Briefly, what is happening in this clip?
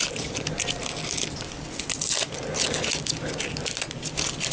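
A small knife working through garlic.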